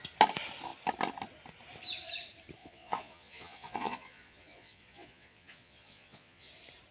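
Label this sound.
rooster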